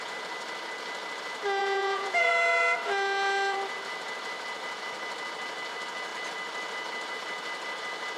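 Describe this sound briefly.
Level-crossing warning bells ringing steadily.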